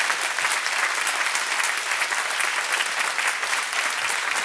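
Audience applauding, a steady, unbroken round of clapping.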